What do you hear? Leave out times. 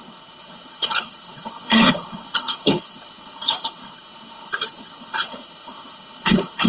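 Computer mouse and keyboard clicks, scattered and irregular.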